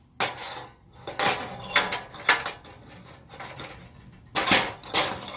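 An aluminum tube and metal clamp clanking and scraping against a steel welding table as the tube is set in place for clamping: a series of sharp metallic clinks and knocks with short ringing.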